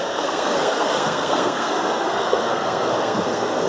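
Steady rushing of flowing water from a forest stream.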